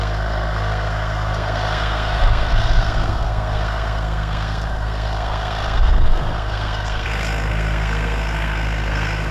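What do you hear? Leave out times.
Steady low background hum like distant engines, with a few short, irregular low rumbles.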